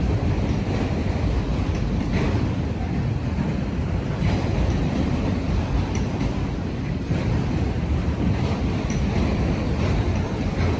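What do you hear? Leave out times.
Long freight train of autorack cars rolling past close by: a steady rumble of steel wheels on rail, with clicks over the rail joints and a few brief high wheel squeals.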